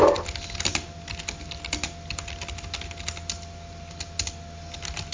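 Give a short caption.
Typing on a computer keyboard: quick runs of key clicks as a chat message is typed.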